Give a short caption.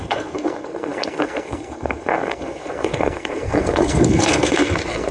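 Mountain bike rolling along a gravel trail.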